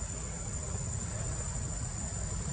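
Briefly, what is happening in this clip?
Steady, high-pitched drone of insects, over a low rumble.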